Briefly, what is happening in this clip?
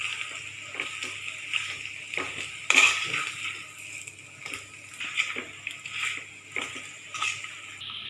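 A metal spoon stirring and scraping a dry chicken-and-coconut mixture in a clay pot on the stove, in irregular scrapes and knocks over a steady frying hiss.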